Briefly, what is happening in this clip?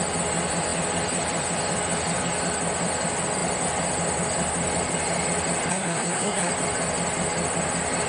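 Diesel locomotives leading a double-stack freight train, approaching: a steady rumble of engines and wheels that grows slowly louder.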